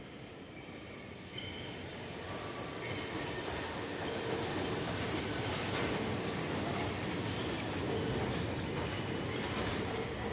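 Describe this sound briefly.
New York City Subway train on the elevated IRT White Plains Road Line, its steel wheels squealing in several high steady tones over the rumble of the cars.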